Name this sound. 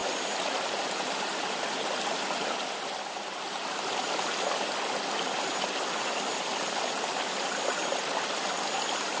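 river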